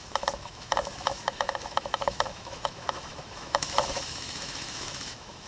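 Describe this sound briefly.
Airsoft guns firing.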